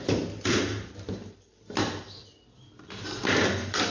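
About four sharp knocks and clatters: one near the start, one about two seconds in, and two close together near the end. They come from the opened metal set-top box and tools being handled on a wooden work table.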